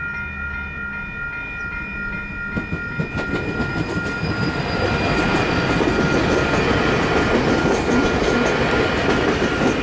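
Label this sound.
electric train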